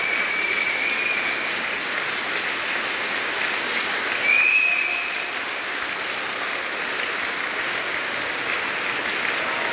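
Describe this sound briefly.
Audience applauding steadily.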